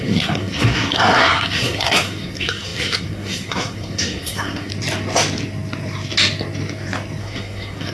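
Children biting and eating ice-cream bars: faint, scattered small clicks and mouth smacks, with a short child's vocal sound about one and a half seconds in.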